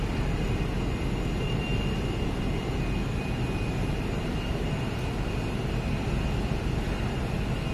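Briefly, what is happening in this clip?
Steady machine noise with a high whine running throughout, with a few faint clicks of metal parts being handled.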